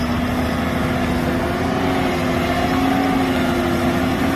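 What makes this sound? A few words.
truck engine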